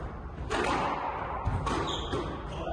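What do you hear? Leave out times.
Squash rally: sharp knocks of racket on ball and ball on the court walls and floor.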